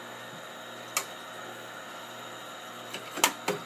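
Sharp clicks from the latch and door of a TRS-80 Model II's 8-inch floppy drive being worked by hand: one about a second in, then two or three close together near the end. A steady machine hum runs underneath.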